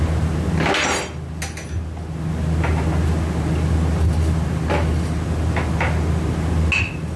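Metal hand tools clinking and knocking on automatic transmission parts: about five short, sharp knocks spread over several seconds, the one near the end ringing briefly, over a steady low hum.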